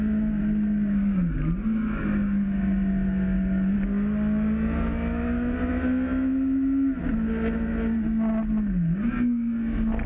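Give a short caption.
Honda CB1000R's inline-four engine running under way, its note rising and falling smoothly with the throttle, with several brief sharp breaks in pitch at gear changes. Low wind rumble on the microphone underneath.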